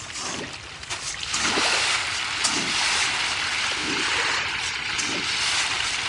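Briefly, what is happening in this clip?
Pellet feed showering onto a pond's surface and a dense shoal of catfish splashing as they feed.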